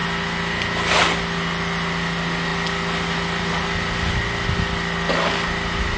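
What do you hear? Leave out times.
A fuel-driven pressure washer's engine running steadily in the background, while a shovel scrapes wet silt off block paving and tips it into a bag.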